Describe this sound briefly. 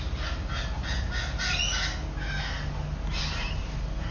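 Rainbow lorikeets chattering: many short, high-pitched squawks and chirps in quick succession, over a steady low hum.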